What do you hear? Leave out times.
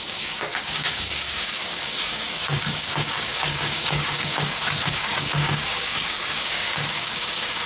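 P600 sandpaper hissing against a dyed monkey puzzle wood vase spinning on a lathe, with light ticks throughout.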